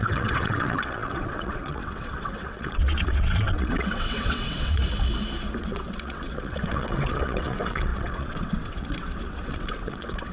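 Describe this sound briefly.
Scuba regulator breathing underwater.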